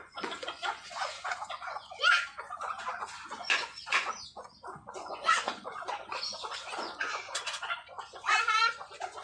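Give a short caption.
Domestic chickens clucking.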